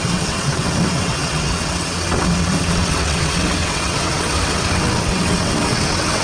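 Bachmann Jupiter 4-4-0 model steam locomotive's motor and drive shaft running at a slow creep along the track: a steady faint whirr and hiss, with one small click about two seconds in.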